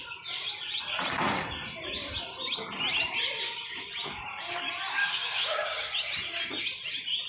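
Small birds chirping and twittering continuously, with a single thump about a second in.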